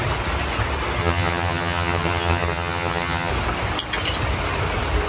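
Heavy rain falling steadily: an even hiss with a low rumble beneath it, and a couple of faint clicks about four seconds in.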